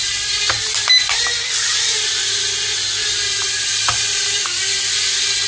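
Holy Stone HS210 micro toy drone in flight, its tiny propellers giving a steady whine that wavers slightly in pitch. A quick run of sharp clicks sounds about a half to one seconds in.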